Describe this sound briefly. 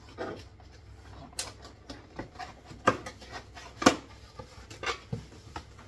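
Irregular clicks, taps and scraping as hands work at the top of a large cardboard box to open it.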